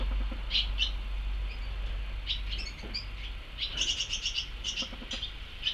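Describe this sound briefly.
Barn swallows twittering.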